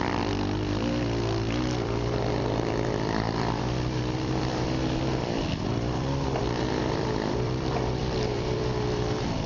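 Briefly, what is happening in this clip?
Pit bike's single-cylinder engine heard up close from the bike, revving hard, its pitch rising and falling repeatedly with throttle and gear changes while racing.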